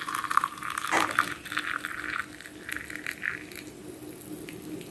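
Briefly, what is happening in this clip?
Hot water poured from an electric kettle into a ceramic mug of loose tea leaves.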